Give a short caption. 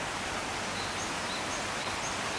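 Steady outdoor hiss of background noise.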